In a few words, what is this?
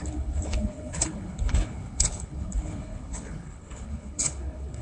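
footsteps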